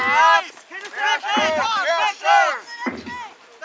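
Players and spectators shouting during Jugger play. A drum thumps about every one and a half seconds underneath, the Jugger timekeeper's 'stone' count.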